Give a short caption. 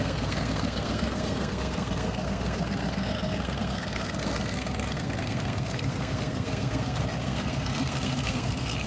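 V8 muscle car engine revving hard during a burnout, its pitch swinging up and down.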